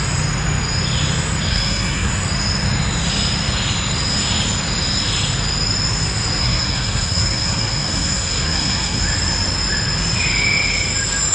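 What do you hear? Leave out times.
Insects trilling steadily at a high pitch in the trees, over a faint low rumble.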